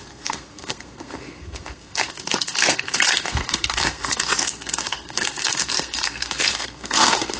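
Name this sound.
card pack wrapper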